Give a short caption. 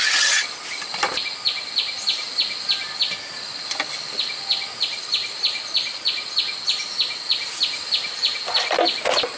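A knife blade shaving and scraping bamboo in short irregular strokes, ending in a fast run of louder scraping strokes. Insects trill steadily behind.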